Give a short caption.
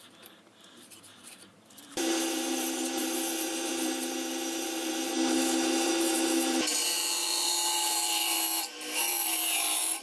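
A wood lathe runs with its motor humming while a hand-held file and a turning tool scrape and cut a spinning wooden bracelet ring.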